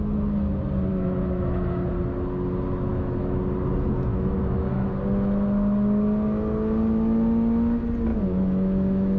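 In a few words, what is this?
car engine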